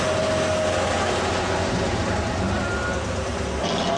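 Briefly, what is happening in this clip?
Car engines running at idle, with people talking in the background.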